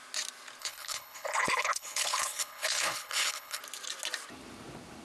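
Small metal hand tools and parts being handled on a workbench: a few sharp clicks and short clinking, jingling rattles, bunched in the first three seconds with one more click a little after four seconds.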